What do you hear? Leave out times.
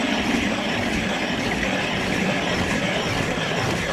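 Hand ice auger drilling through lake ice.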